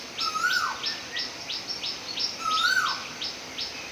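Birds chirping: a steady run of short, high chirps about four a second, with a lower call that rises and then drops away heard twice.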